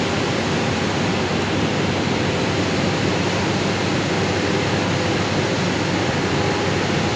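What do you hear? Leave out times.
A steady, even rushing hiss that holds the same level throughout, with no knocks or tones standing out.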